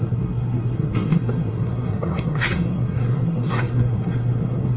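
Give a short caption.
Close-up biting and chewing of a coated corn on the cob, with sharp mouth clicks here and there over a steady low hum.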